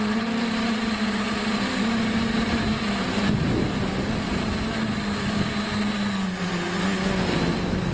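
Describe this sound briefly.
Electric motors and propellers of an H-frame FPV quadcopter buzzing as heard from its onboard camera. The pitch dips and climbs again several times as the throttle changes, over a rough low rumble.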